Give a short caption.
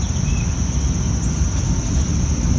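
Insects droning steadily at a high pitch over a low outdoor background rumble.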